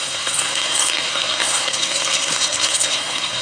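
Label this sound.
cricket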